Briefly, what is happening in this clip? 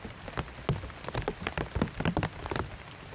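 Rain falling on a tent, large drops landing in irregular sharp taps over a faint hiss.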